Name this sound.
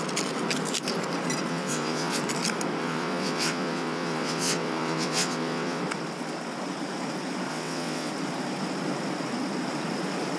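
crevicing tool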